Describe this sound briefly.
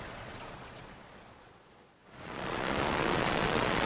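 Sea waves washing onto a beach, a steady rushing surf that rises and falls in slow swells.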